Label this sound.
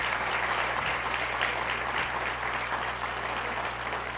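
audience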